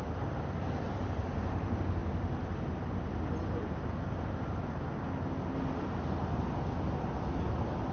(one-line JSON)
{"title": "Reuterstrasse: Balcony Recordings of Public Actions - Public Clapping Day 03", "date": "2020-03-23 19:16:00", "description": "Clapping was less today. But the quietness of the street is remarkable.\nPCM D100 from the balcony.", "latitude": "52.49", "longitude": "13.43", "altitude": "43", "timezone": "Europe/Berlin"}